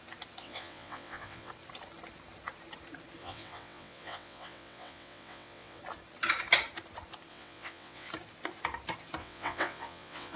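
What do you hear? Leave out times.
Watery semolina (rava upma) mixture simmering in a kadai on a gas flame, bubbles popping in irregular small ticks.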